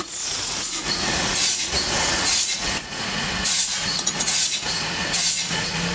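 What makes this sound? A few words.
filing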